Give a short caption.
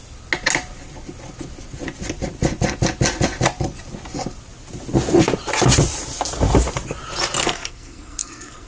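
Clicks and knocks of handling a plastic fence-energizer case on a workbench.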